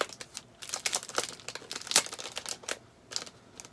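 Packaging of a quilting ruler template crinkling as it is handled: a quick, irregular run of sharp crackles, the loudest about two seconds in.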